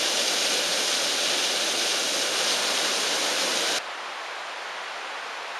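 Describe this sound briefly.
Small mountain waterfall rushing steadily in a loud, even roar of falling water.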